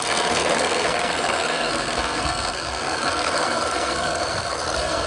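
Shopsmith PowerPro lathe running at about 1275 rpm while a gouge rough-turns a fir spindle blank, the tool knocking on the flat spots of wood that is not yet round. After a brief break just at the start, the cutting goes on steadily.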